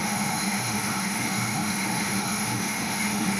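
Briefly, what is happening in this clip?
Small electric-motor-driven rotating machine test rig running steadily: a constant hum with several steady whining tones, some of them high-pitched.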